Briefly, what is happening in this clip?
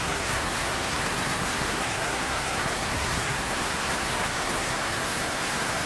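Steady rain falling, an even hiss of drops on a surface with no let-up.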